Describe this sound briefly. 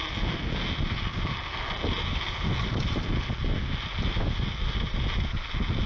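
Wind rushing over the microphone of a rider-mounted action camera while a mountain bike rolls fast over asphalt, the bike rattling and knocking over bumps and cracks throughout.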